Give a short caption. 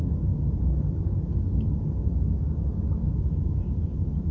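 Steady low hum of a running room air conditioner.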